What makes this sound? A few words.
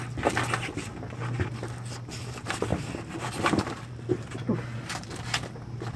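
rooster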